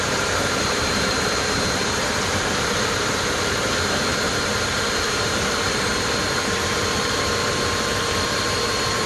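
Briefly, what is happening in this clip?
Bissell PowerForce Compact bagless upright vacuum running steadily through its hose nozzle, a rush of air with a steady whine, as it sucks up popcorn.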